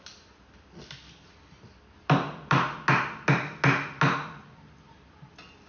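Cleaver chopping a raw chicken on a wooden cutting board: a couple of light taps, then six hard chops in quick succession, about two and a half a second, around the middle.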